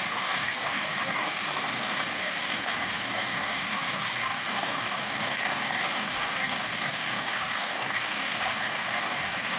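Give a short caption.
Small rock waterfall trickling and splashing steadily into a garden pond.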